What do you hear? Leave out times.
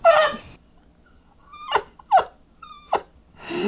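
A man crying out in pain.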